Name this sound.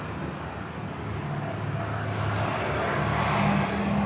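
traffic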